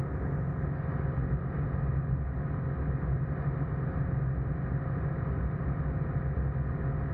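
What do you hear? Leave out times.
ICP Bingo ultralight's engine and propeller droning steadily in flight, heard from inside the cockpit.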